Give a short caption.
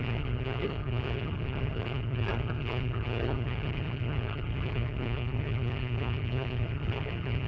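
Steady wind buffeting the microphone over the rush of water past a moving boat's hull.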